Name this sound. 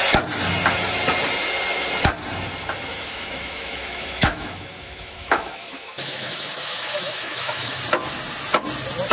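torch and hammer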